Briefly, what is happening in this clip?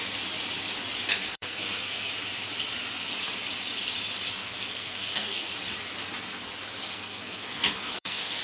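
Chicken pieces sizzling steadily in hot oil in a metal karahi, being fried until they change colour. A few sharp taps of the metal slotted spoon against the pan are heard as it is stirred.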